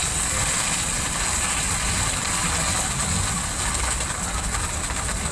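Seasoned flaked tamban fish frying in hot oil in a pan, sizzling steadily with a high hiss and faint scattered pops.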